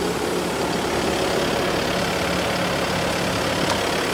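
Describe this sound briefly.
Skid steer's diesel engine running, with its load changing.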